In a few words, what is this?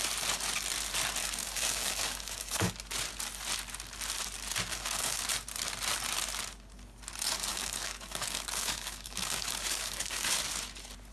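plastic bag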